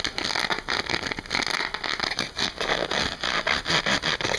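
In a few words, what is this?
fingernail scratching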